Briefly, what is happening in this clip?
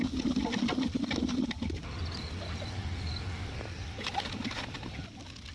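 Clatter and scraping of a long metal ladle stirring food in a large aluminium cooking pot, irregular small knocks and scrapes.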